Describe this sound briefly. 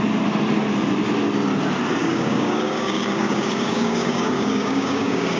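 A pack of NASCAR stock cars' V8 engines running through a turn, several engine notes overlapping.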